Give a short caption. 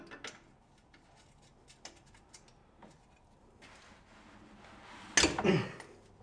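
Aerosol spray can sprayed in a short burst.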